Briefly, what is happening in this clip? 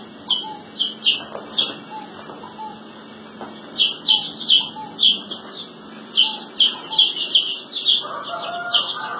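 Domestic chicks peeping: many short, high-pitched peeps in quick succession.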